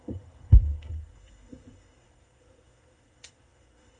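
Amplified electric guitar being handled between songs: a short plucked note, then a few thumps and knocks through the amp, the loudest a deep thump under a second in, and one sharp click near the end.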